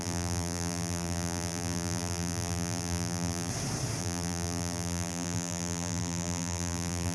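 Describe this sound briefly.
Water pouring over the timbers of an old wooden dam into a pool.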